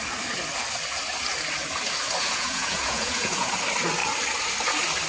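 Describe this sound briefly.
Water pouring steadily from a carved stone spout into a stone trough, splashing into the water below.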